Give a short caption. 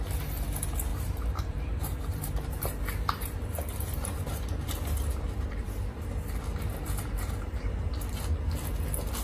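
Pug puppy eating dry kibble from a plastic bowl: irregular crunching and small clicks of pellets against the bowl, over a steady low hum.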